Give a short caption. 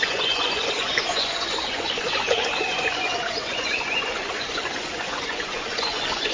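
Steady rain falling and trickling, a dense even patter, with a few faint short high-pitched calls now and then.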